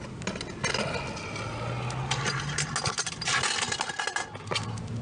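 A skateboard clattering on concrete in a fall: a few light knocks, then a burst of loud sharp knocks and metallic clinks in the middle, over a low steady hum.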